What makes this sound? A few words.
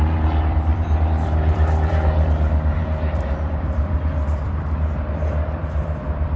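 engine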